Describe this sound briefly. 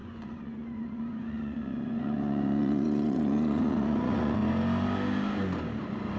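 A 2014 Honda CTX700's parallel-twin engine running at road speed, with wind noise, heard from a GoPro mounted on the bike.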